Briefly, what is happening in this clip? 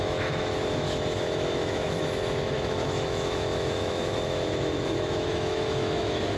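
A steady mechanical hum with several held tones, unchanging throughout, like a motor or engine running.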